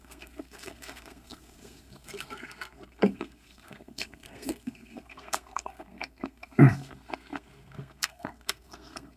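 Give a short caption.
Close-miked chewing and mouth sounds of someone eating spicy stir-fried octopus with rice, with scattered small clicks and a few louder knocks from the spoon and dishes.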